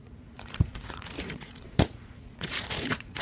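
Clear plastic sticker packaging crinkling and rustling as it is handled, with a sharp click about one and a half seconds in and busier rustling near the end.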